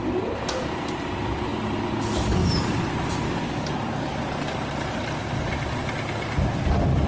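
Front-loader garbage truck's engine idling steadily, with a short burst of air hiss about two seconds in and a louder low thump near the end.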